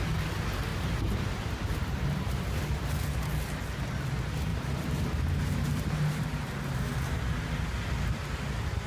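Street noise on a snowy city street: a steady low rumble of passing traffic mixed with wind buffeting the phone's microphone.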